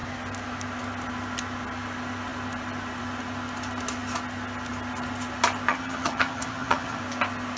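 A cockatiel's claws ticking faintly as it steps about on a perch and plastic toy house, with a small run of sharper clicks about two thirds of the way in. A steady low hum runs underneath.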